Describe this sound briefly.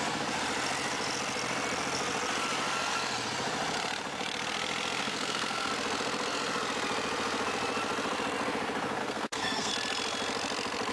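ATV engines running: a steady engine hum with changing revs as a quad churns through a muddy bog.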